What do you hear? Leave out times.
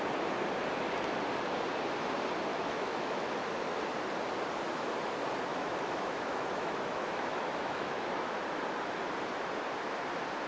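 Ocean surf breaking and washing onto a sandy beach.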